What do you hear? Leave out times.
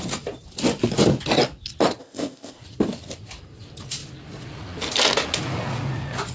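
Irregular knocks, clicks and scrapes of long steel bars being handled and laid on a concrete workbench.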